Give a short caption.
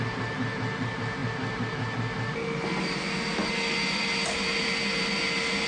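Creality K1 Max 3D printer running while printing, a steady mechanical whir with a few steady tones.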